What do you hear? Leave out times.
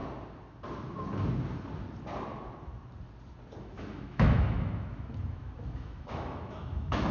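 Bowling alley sounds.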